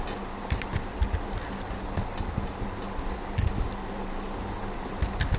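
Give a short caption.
Computer keyboard keys clicking at an irregular pace as characters are typed, a few strokes at a time, over a steady low hum.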